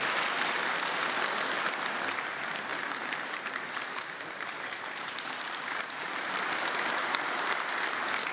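A seated crowd of karate students applauding: many hands clapping together, easing a little midway and swelling again near the end.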